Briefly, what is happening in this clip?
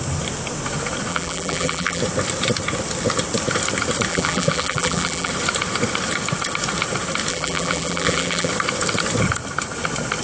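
Underwater reef ambience picked up by a submerged camera: a constant hiss packed with fine crackling ticks, typical of snapping shrimp.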